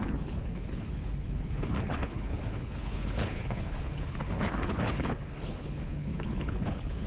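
Heavy wind buffeting the microphone of a Searider rigid inflatable boat running fast through choppy sea. Several sharp splashes of spray and waves slap against the hull.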